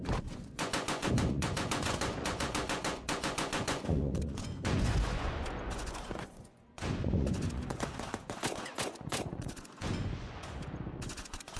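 Battle gunfire: rifle shots in rapid, overlapping succession, several a second, with a short lull about six and a half seconds in before the firing picks up again.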